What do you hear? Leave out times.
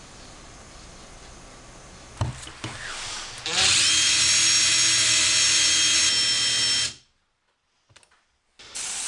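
Short workshop sounds separated by cuts.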